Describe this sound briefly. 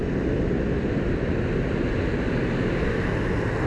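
Speed boat's engine running steadily at speed, with water rushing past the hull and wind buffeting the microphone.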